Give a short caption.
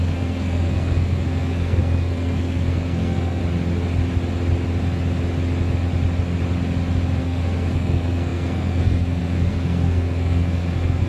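Piper Warrior's four-cylinder Lycoming engine and propeller running steadily, a loud unbroken drone with a strong low hum, heard inside the cabin.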